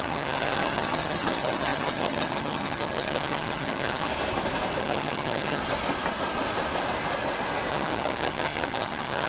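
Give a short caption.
A freight train's gondola wagons rolling past close by: a steady, loud rumble of steel wheels on the rails with continuous clickety-clack, unchanging throughout.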